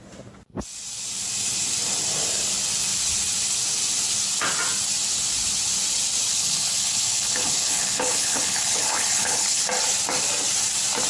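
Chopped onions frying in hot oil in a non-stick pan. A steady sizzle starts suddenly about half a second in after near quiet. From about two-thirds of the way through, a spatula stirring the onions adds scrapes and knocks against the pan.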